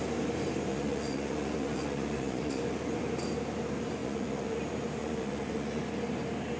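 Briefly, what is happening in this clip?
Vande Bharat Express electric multiple-unit train rolling past a platform as it pulls in.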